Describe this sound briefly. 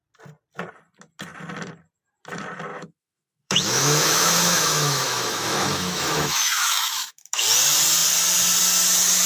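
A few clicks and knocks of the wire cup brush being handled and fitted.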